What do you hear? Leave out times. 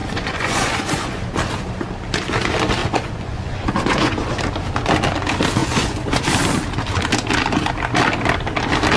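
Heater bags and packaging crinkling and rustling in irregular bursts as heated ration meal pouches are pulled out of their flameless-ration-heater sleeves.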